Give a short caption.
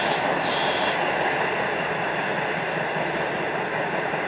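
Steady rumble of a steam-hauled passenger train receding into the distance, fading slowly.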